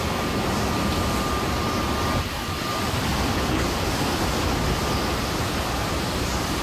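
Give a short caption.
Hurricane-force wind and driving rain blowing as a loud, steady hiss, cut together from several phone clips, with a faint steady whistle in some of them.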